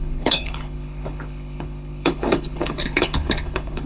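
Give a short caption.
Small metal screws of a CPU cooler's mounting bracket being turned and tightened with a screwdriver and by hand: irregular light clicks, taps and scrapes of the tool and metal parts.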